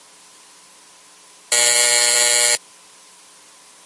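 An electric buzzer sounds once, a steady buzz lasting about a second, starting a little under two seconds in.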